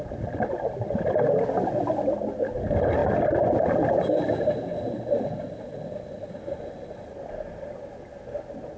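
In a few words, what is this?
scuba bubbles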